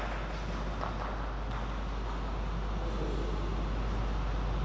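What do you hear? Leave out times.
Table tennis ball clicking off rackets and the table in short rallies.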